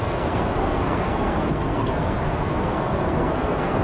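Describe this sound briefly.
Steady, loud rushing noise of wind buffeting the microphone by the harbour water.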